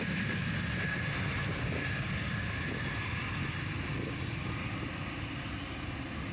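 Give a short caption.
Boeing 757 airliner's twin turbofan engines at takeoff power.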